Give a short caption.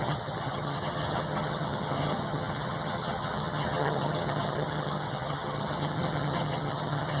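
Insects in late summer trilling steadily in a high, continuous buzz.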